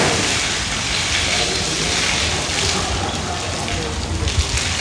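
Water from a garden hose running and splashing over an elephant's trunk and legs onto a wet concrete floor: a steady hiss of spray and splatter.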